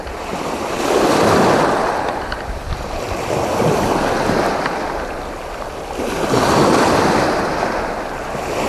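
Small sea waves breaking and washing up the shore, the wash swelling and fading about three times, with some wind on the microphone.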